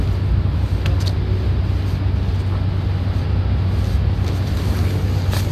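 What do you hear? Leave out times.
Steady low mechanical rumble with a constant deep hum, broken by a few faint ticks.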